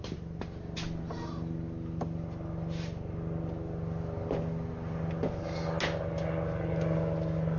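Steady mechanical hum with a few sharp metallic clicks and clunks, about halfway through and again a second and a half later, as the steering is turned and the steering shaft's U-joint rotates.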